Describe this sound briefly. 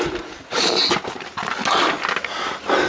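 A person breathing hard.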